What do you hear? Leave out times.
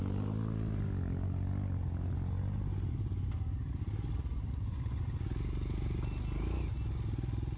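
Royal Enfield Scram 411's single-cylinder engine running at low speed over rough ground.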